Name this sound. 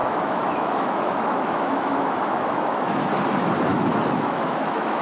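traffic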